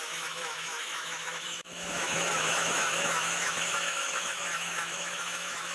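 Electric angle grinder with a sanding disc running steadily and sanding a laminated wooden knife handle, a constant motor hum under the rasp of the disc on the wood. The sound drops out for an instant about one and a half seconds in, then resumes.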